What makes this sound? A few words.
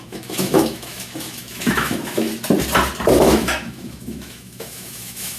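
packaging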